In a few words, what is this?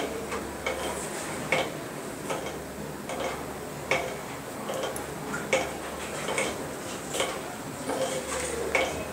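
ticking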